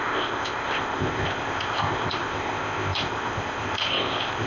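Spicy Doritos tortilla chip being bitten and crunched in the mouth: small scattered clicks, a sharper crackle about three seconds in and the loudest crunching bite about four seconds in.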